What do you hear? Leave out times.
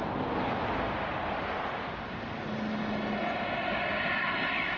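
A distant engine drone.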